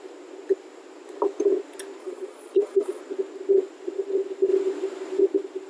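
Irregular muffled taps and a few sharper clicks from hands working metal parts at the flywheel pulley on top of an outboard powerhead.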